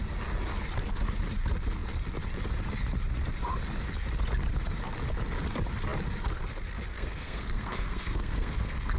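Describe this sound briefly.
Radon Swoop mountain bike running fast down a dirt downhill trail: tyres rolling over dirt and roots with the bike's rattle, under a heavy, steady rumble of wind on the action camera's microphone.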